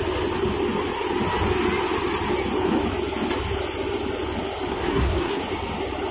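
Paddy thresher running steadily with paddy being fed into its spinning drum: a constant low drone under a rough, rushing noise of straw and grain being beaten through and blown out.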